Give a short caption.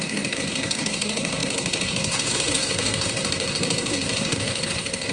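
An engine idling steadily.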